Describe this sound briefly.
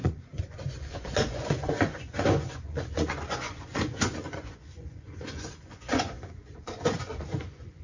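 Irregular cloth rustling, scraping and light clicks of hands working in a car's engine bay, as a rag is cleared from around the fuel filter.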